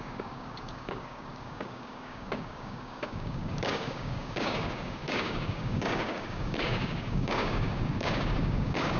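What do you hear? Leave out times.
A marching honor guard's boots striking stone paving in step.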